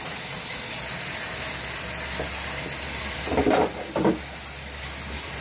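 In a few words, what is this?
water tap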